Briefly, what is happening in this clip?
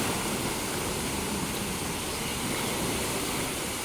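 Sea waves breaking and washing over a rocky shore.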